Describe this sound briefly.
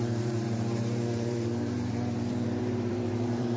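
Ryobi RM480e electric riding mower's blade motors humming steadily while cutting tall grass.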